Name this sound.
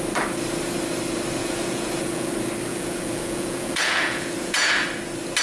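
hammer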